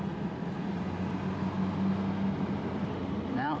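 Steady road and engine noise inside a moving car's cabin, with a constant low hum.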